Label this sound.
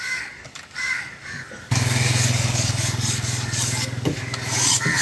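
fish scaling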